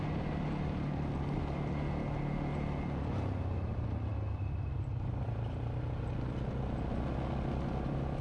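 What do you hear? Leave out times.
SYM ATV engine running while riding along a village road.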